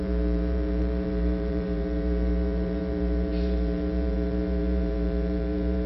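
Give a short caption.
Steady electrical mains hum in the recording: a constant low buzz with many evenly spaced overtones, unchanging throughout.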